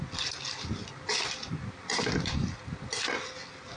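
Chopsticks tossing shredded rice paper salad in a metal basin: irregular soft clatters and scrapes against the metal, the loudest a little under one and a half, about two, and about three seconds in.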